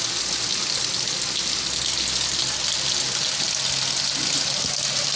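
Steady rain falling: a dense, even hiss of drops with many small individual ticks of drops landing.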